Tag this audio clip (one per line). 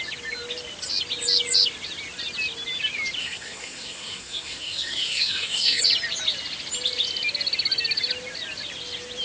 ambience
birds
country
doves
morning
peaceful